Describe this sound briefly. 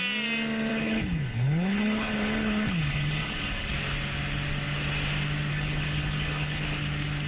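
Snowmobile engine running under the rider.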